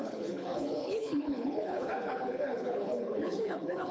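Speech only: people talking in an ongoing conversation.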